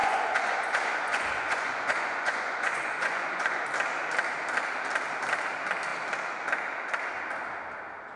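Sharp, regular taps, about two or three a second, over a wash of applause in a large hall that slowly dies away.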